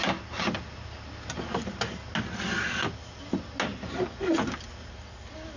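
Wooden members of a quarter-scale hinged folding roof frame knocking and clacking together as the frame is folded up by hand. About a dozen sharp wooden knocks come in quick succession with a brief scrape among them, and they stop about four and a half seconds in.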